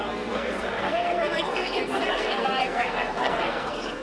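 Several people talking over one another, with general convention-hall babble behind them.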